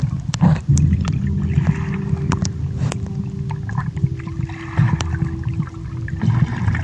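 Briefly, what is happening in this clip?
Muffled underwater sound of a swimming pool picked up by a submerged camera: a constant low rumble with many small sharp clicks and bubbling, and a faint steady hum behind it.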